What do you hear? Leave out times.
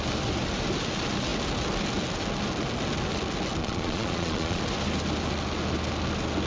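Heavy rain falling on a moving car's roof and windscreen, heard from inside the cabin, over a steady engine and the hiss of tyres on the wet road.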